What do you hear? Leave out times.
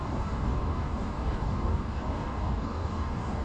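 Steady rumble and rush of air on the flight deck of an Airbus A340-600 during take-off.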